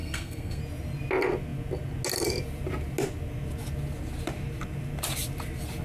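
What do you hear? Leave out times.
Hands prying the plastic terminal cover and cap off a hermetic rotary compressor and setting them down.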